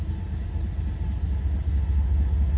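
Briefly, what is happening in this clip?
CSX diesel locomotive leading a freight train toward the listener, its low engine rumble growing steadily louder throughout. A few short bird chirps sound above it.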